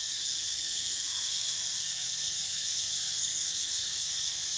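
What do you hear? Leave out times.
Steady, high-pitched chorus of insects that does not let up, over a low rumble.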